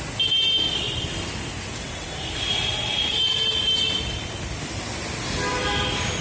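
Busy city street traffic noise beneath an elevated rail viaduct, with a loud high-pitched burst about half a second in, another from about three to four seconds in, and a short horn-like tone near the end.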